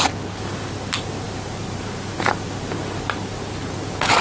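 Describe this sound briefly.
Painted wooden toy pieces clicking and clacking as they are lifted out of a wooden puzzle board and dropped into a small toy cup: scattered light knocks, some in quick little clusters.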